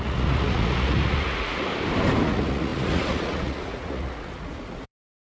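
Sea waves breaking and splashing over rocks and a concrete embankment, swelling and easing, with wind buffeting the microphone. The sound cuts off suddenly near the end.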